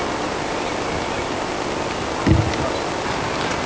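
Steady background hiss with a single short, low thump a little past halfway through.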